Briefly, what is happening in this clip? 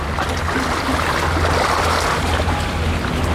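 Motorboat engine running with a steady low hum while water sloshes and washes around it.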